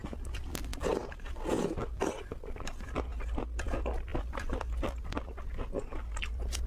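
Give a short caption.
Close-up eating sounds of a person slurping spicy noodles from chopsticks and chewing, with many short wet smacks and clicks.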